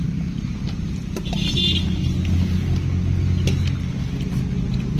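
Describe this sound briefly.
Steady low hum of an engine running throughout.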